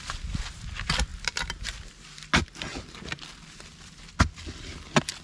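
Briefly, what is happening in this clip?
Short-handled hand hoe striking and scraping loose soil: about ten sharp strikes at uneven intervals, with soil grating and falling between them.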